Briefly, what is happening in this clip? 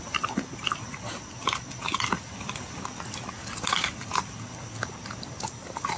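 A dog chewing dried beef lung jerky: faint, irregular crunches and bites.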